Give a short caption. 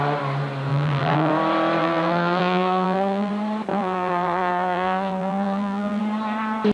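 Small hatchback rally cars climbing a hill-climb course at full throttle, their engines rising steadily in pitch through each gear and dropping sharply at every upshift. The sound breaks off abruptly a few times as one pass gives way to another.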